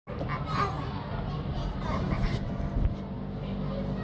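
Children's voices and play-area hubbub over a steady low rumble.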